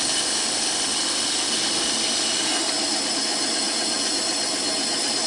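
Benchtop bandsaw running steadily, its blade cutting through a thin-finned metal fin-stack heatsink.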